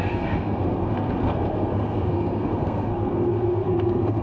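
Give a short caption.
Steady wind rush and tyre-on-asphalt road noise on the microphone of a camera mounted on a road bicycle riding at speed.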